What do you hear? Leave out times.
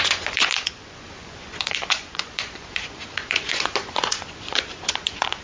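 Plastic fishing-tackle packaging crinkling as it is handled: a clear bag of round lead sinkers and a carded snap pack.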